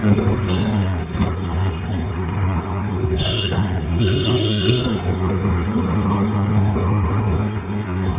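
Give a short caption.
Auto-rickshaw engine running under way, heard from inside the open passenger cabin, with street traffic around it and short horn toots a few times.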